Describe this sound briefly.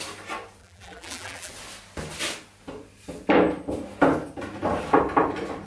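Wooden pieces being handled on a wooden workbench.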